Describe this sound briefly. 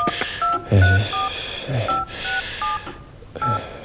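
Phone keypad tones as a number is dialled.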